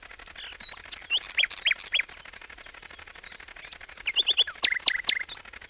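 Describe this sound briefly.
Songbirds chirping and calling in short, scattered phrases.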